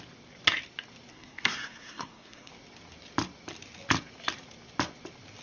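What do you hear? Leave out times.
Irregular plastic clicks and knocks as a small Lego Technic pendular-suspension axle is rolled over a plastic tape case on a wooden desk, its plastic parts clattering against the case and tabletop, with a few short scrapes.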